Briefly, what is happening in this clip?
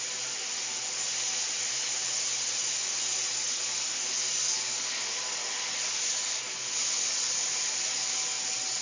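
Milling-machine spindle running and its cutter bit machining through the composite fuselage skin of an ASW 28-18 glider: a steady high cutting hiss over a constant spindle whine.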